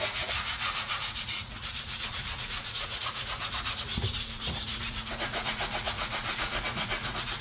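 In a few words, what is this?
scraping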